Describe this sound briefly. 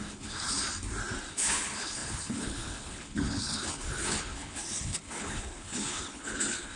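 Heavy breathing and irregular footsteps of someone walking uphill on foot.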